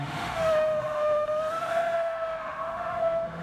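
Polaris Slingshot three-wheeler sliding through tight turns: a steady high squeal from its spinning rear tyre over the engine's drone, which rises and falls as the throttle is worked.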